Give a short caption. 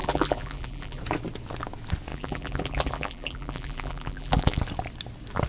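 Water-filled fabric ice bag squeezed and kneaded close to the microphone, giving soft, irregular bubbling and crackling.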